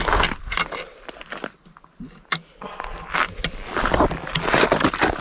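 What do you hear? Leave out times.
Metal hook latch of a wooden field gate clinking and knocking as it is handled and hooked onto the post.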